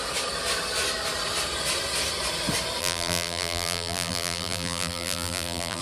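Narrow-gauge steam locomotive working slowly past at close range: a steady hiss of steam with a quick, even beat of exhaust chuffs and a few short clanks.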